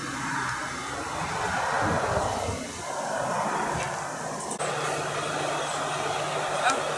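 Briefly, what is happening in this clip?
A low, steady engine hum with faint, indistinct voices in the background.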